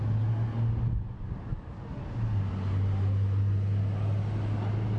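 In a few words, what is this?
traffic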